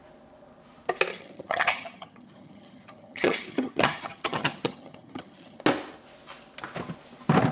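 Plastic formula scoop and baby bottles clicking and knocking as powdered formula is portioned into the bottles and the bottles are set down on a counter: a string of short sharp taps, the loudest near the end.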